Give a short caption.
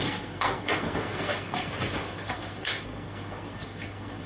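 Handling noises on a wooden tabletop: small hard panels set down and a paper decal sheet handled and peeled, giving a few short knocks and rustles.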